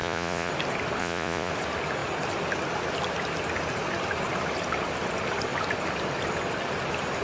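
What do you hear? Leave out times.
Steady sound of running water, like a flowing stream, with small scattered ticks of droplets.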